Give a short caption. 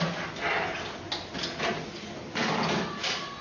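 A few scattered light knocks and clicks, irregularly spaced, as of objects being handled.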